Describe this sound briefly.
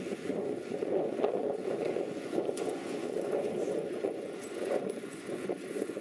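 Wind buffeting the microphone while cycling, a rising and falling rush mixed with bicycle tyres rolling over concrete pavement.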